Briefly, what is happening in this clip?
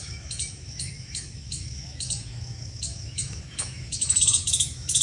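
Steady outdoor ambience of rapid, high-pitched chirping, over a low rumble.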